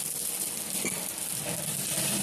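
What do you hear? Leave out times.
Ghee and batter sizzling in a hot appe pan as spoonfuls of batter are dropped into its cups, with a few light clicks of the spoon on the pan.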